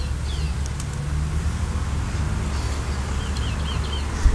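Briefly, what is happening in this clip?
Small bird chirping in several short runs of quick, falling notes over a steady low hum.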